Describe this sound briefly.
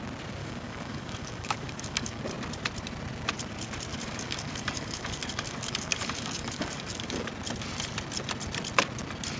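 Hand ratchet clicking rapidly and steadily as a bolt is backed out, over a steady low rumble.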